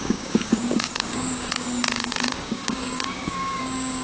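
Low-level in-car sound of a Volkswagen R32 rally car taking a long corner: a faint steady engine note under clusters of sharp clicks and rattles.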